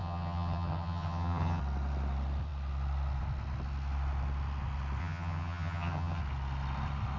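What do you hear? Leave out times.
John Deere 7610 tractor's six-cylinder diesel engine running steadily while it pushes snow with its loader bucket.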